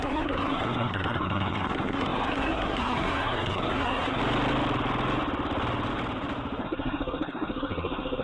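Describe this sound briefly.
Single-cylinder four-stroke enduro motorcycle engine running loud under load on a rough trail, its pitch rising and falling with the throttle.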